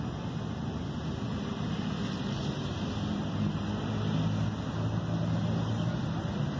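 Steady low rumble of a motor vehicle's engine running, with a faint hum that swells a little in the middle and eases off near the end.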